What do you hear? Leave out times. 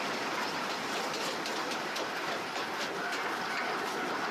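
A steam locomotive moving slowly, heard from beside its driving wheels: a steady hiss of steam venting at the cylinders, with scattered clicks and clatter from the rods and wheels on the rail.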